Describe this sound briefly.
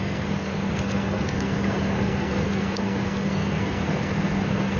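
Plastic lids clicking onto cups of slush.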